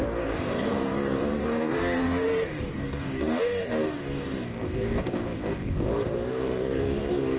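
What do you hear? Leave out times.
Yamaha YZ465G two-stroke single-cylinder motocross engine under hard riding, its pitch repeatedly climbing as the throttle is opened and dropping back at gear changes and on and off the throttle.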